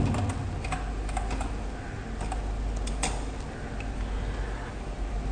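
Computer keyboard keys clicking as a command is typed: scattered keystrokes, with one louder click a little past the middle, over a faint steady low hum.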